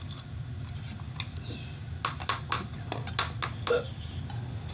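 A utensil clicking against a nonstick frying pan as pan-fried instant noodles are lifted and turned: several sharp clicks in quick succession from about one and a half to three and a half seconds in, over a steady low hum.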